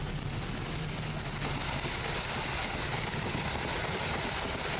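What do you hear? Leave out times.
Diesel-electric locomotive-hauled passenger train passing close by: the locomotive's engine hum as it approaches.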